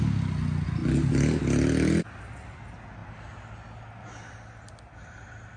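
Dirt bike engine running at idle with a couple of brief revs, cut off abruptly a little over one and a half seconds in. After that only a faint steady low hum with a few light clicks.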